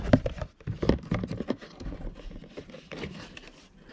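Cardboard and paper packaging rustling and crinkling by hand, with scattered small knocks and scrapes, as a shipping box is rummaged through and a small paper carton is opened.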